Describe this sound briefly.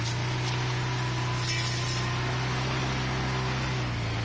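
Off-road vehicle engine running as it drives along a trail, its low drone stepping up and down in pitch with the throttle. Several brief rushes of hiss from brush and branches swishing against the body.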